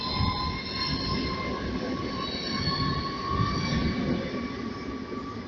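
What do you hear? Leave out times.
PKP Intercity ED250 Pendolino electric train moving slowly past, its wheels squealing in several steady high tones over a low rumble.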